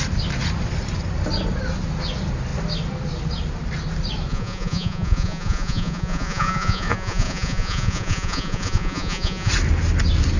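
A young kitten mewing twice: short, high calls, one right at the start and one about seven seconds later.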